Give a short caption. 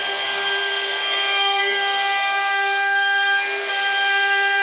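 DeWalt router with a 1.5 mm slot cutter running at full speed while cutting a T-trim groove along the edge of lightweight plywood: a steady high whine, with a few brief catches as the cutter takes the wood.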